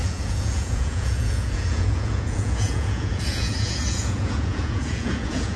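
Cars of an intermodal freight train rolling past close by: a steady heavy rumble of steel wheels on rail, with brief high wheel squeals about two and a half to three and a half seconds in and again near the end.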